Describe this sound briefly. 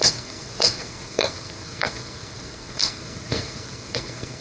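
Silicone pop-it fidget toy's bubbles being pushed in one at a time by finger, each giving a short, sharp pop.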